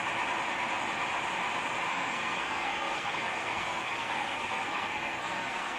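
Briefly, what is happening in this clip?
HO-scale model of a South African Railways GMAM Garratt fitted with a Loksound 5 sound decoder running with its train, the steam-locomotive sound from its onboard speakers fading steadily as the train rolls past and away.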